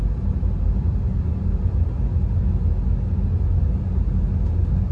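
Steady low rumble of simulated Boeing 747-8 engine and airflow noise in a flight simulator cockpit on final approach.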